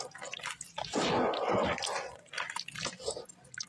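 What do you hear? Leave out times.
Hands squeezing and kneading crumbling red sand in a basin of muddy water.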